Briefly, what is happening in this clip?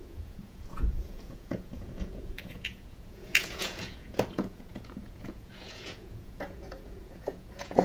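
Small plastic toy pieces handled and set down on a hard surface: scattered light clicks and taps, with a few dull bumps.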